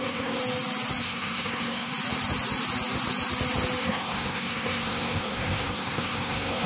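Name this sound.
CNC router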